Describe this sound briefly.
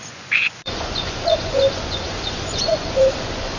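Common cuckoo calling its two-note "cuck-oo".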